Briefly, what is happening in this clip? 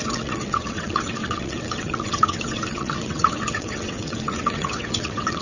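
Aquarium filter running: a steady trickling and splashing of water, dotted with many small drips.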